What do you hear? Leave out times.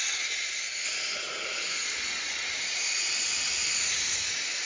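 Compressed air hissing steadily out of the open drain valve at the bottom of a charged air compressor tank, blowing out the rusty condensate that has collected inside.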